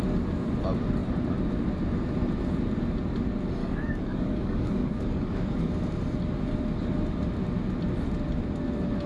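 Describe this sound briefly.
Cabin noise inside an Airbus A340-500 on final approach: a steady rush of air and engine noise from the Rolls-Royce Trent 500 engines, with a faint engine hum whose pitch drifts slightly down and back up as thrust is adjusted.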